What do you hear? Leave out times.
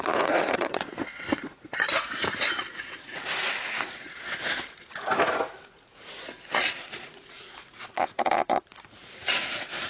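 Hands squeezing and kneading a lump of mashed rotten tempeh on an enamel plate: irregular soft crushing and squishing, with scattered clicks and clinks against the plate.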